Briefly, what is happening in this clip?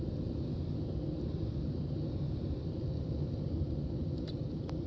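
Steady low road and engine rumble inside a moving car's cabin.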